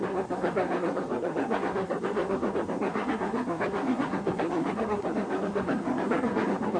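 LNER V2 class three-cylinder steam locomotive working a train, its exhaust beats coming quickly and evenly, several a second.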